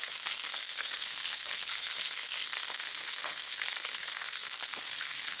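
Snake gourd pieces sizzling steadily in hot mustard oil in a nonstick frying pan, being turned with a slotted spatula, with now and then a light tap or scrape of the spatula against the pan.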